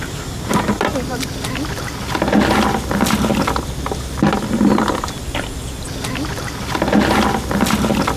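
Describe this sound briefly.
Hands splashing and slapping in shallow muddy water while groping for fish, with three sharp slaps standing out. Children's voices talk in between.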